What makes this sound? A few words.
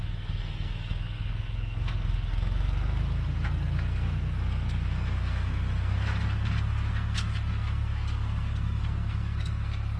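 tractor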